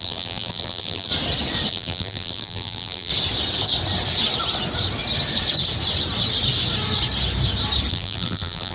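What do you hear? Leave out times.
A dense chorus of many small birds chirping and twittering together in the trees, a constant overlapping high chatter with no pause.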